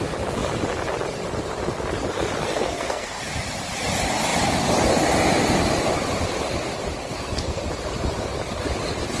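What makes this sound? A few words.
ocean waves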